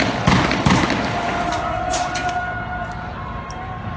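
A rapid volley of loud, sharp bangs of weapons fire in the first second, followed by a few fainter, more distant reports, while a steady tone, like a siren, hangs over the street noise.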